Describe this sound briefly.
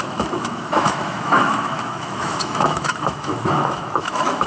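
Irregular clicks and clatter of thin yellow plastic parts handled and sorted by gloved hands, over the steady hum of factory machinery.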